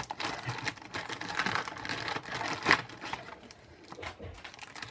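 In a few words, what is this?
plastic bag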